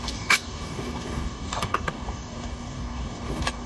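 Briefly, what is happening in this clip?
Scattered small clicks and taps of a screwdriver working the screws out of an e-bike battery's top cap.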